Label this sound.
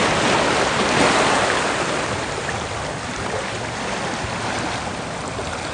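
rushing noise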